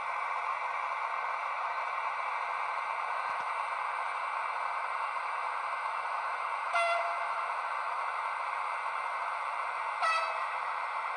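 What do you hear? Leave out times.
Sound decoder in a model E402B electric locomotive playing recorded E402 sounds through its small speaker: a steady whirring of locomotive cooling fans and running gear that grows gradually louder.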